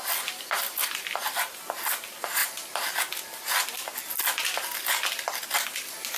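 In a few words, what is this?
knife whittling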